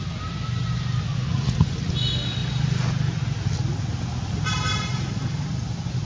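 Steady low hum of road traffic, with a short vehicle horn toot about four and a half seconds in and a briefer, higher tone about two seconds in.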